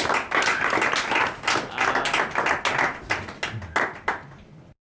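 Audience applauding with individual hand claps, thinning out near the end and cutting off abruptly.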